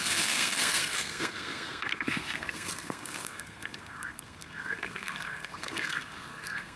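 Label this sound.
groundbait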